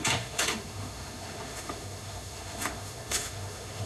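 Sharp clicks and taps of pens and scissors handled on a desk: three in quick succession at the start, the first the loudest, then two fainter clicks about three seconds in.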